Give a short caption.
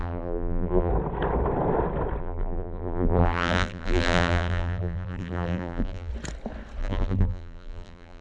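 Surf whitewater churning over an action camera on a surfboard.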